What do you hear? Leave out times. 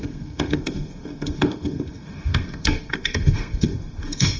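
Hand work on a Solex PICT28 carburetor and its small metal parts on a towel-covered bench: scattered light clicks, taps and rustles of metal parts and a screwdriver.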